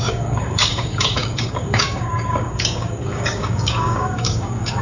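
Close-up chewing of a mouthful of food: irregular wet mouth clicks and lip smacks, several a second, over a steady low hum.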